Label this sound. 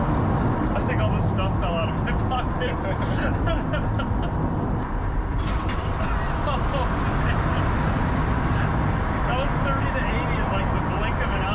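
car interior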